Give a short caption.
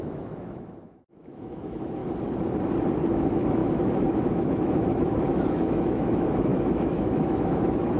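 Steady in-flight cabin noise of a Boeing 737-500: a dense rush of airflow and engine drone heard from a window seat.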